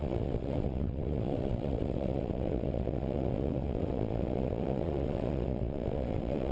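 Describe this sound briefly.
Loud, steady wind rumble buffeting the camera's microphone, from the airflow of a speedglider launching and flying in a strong headwind.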